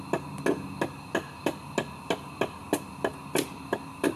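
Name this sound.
hatchet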